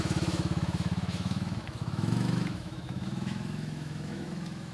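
A motorcycle engine running with a fast, even beat, starting abruptly, rising to its loudest a little past two seconds in, then easing off.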